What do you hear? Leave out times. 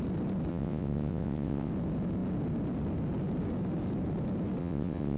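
Airbus A320-214's CFM56 jet engines running, heard inside the passenger cabin as a loud, steady rumble.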